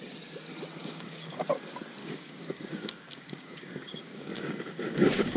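Wind on the microphone over light lapping water, with a few faint clicks. A stronger rumbling gust of wind noise comes near the end.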